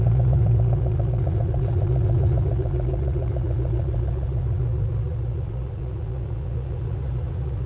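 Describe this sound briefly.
2013 Ford Mustang Shelby GT500's 5.8-litre supercharged V8 idling through a Borla Attack exhaust, heard close at the tailpipes.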